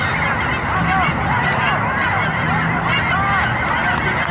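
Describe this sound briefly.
A flock of geese honking continuously, many overlapping short calls at once.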